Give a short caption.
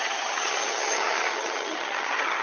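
G-scale model freight train, pulled by an Aristocraft 2-8-2 Mikado, rolling past on garden-railway track: a steady rattle of wheels on rails with fine clicks.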